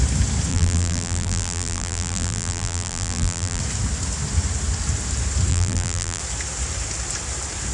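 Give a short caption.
Steady rain falling on a tiled roof and a puddled courtyard: an even hiss with scattered ticks of single drops.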